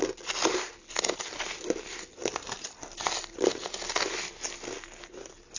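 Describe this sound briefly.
Crushed ice crunching in dense, irregular crackles that come in heavier spells.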